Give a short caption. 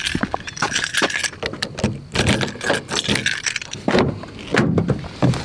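Keys jangling in hand with irregular clicks and knocks as a pickup truck's door handle is pulled and the door opened, and the driver climbs into the seat.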